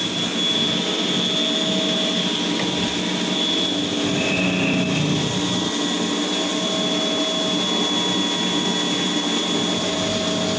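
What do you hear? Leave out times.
Vertical machining centre cutting a metal shaft turned on its fourth-axis rotary table, with a steady high spindle whine and flood coolant splashing over the work.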